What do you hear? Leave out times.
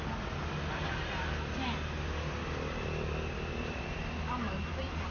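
Street traffic: a steady low rumble of passing engines.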